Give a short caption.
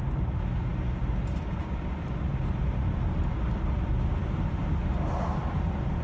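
Steady low rumble of a car driving along a road, engine and tyre noise heard from inside the moving car's cabin.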